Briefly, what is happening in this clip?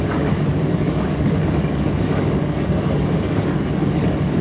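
Indesit IDC8T3 condenser tumble dryer running steadily.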